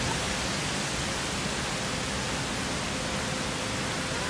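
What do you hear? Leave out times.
Fountain water jets splashing into their basin: a steady rushing hiss.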